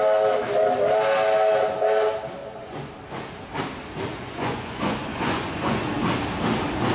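Steam locomotive whistle sounding several tones at once, held for about two seconds and then cut off. Then a steady rhythmic clatter, about two or three beats a second, as the passing train's carriages roll by.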